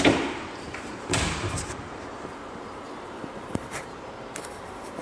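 Wooden kitchen cabinet doors being opened and shut: a loud knock just after the start, a second one about a second in, then several light clicks.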